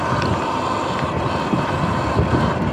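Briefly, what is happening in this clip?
Electric dirt bike running along a sandy trail: a steady motor whine over tyre rumble and wind on the microphone.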